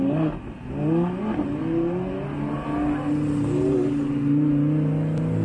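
Engines of a group of sports cars and a motorcycle revving and accelerating. The pitch rises and falls in the first second or two, then settles into a steady loud drone.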